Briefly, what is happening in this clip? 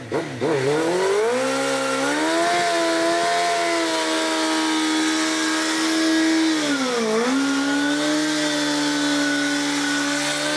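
2002 Suzuki GSX-R1000's inline-four engine held at high revs in a stationary burnout, the rear tyre spinning against the ground with a steady hissing screech.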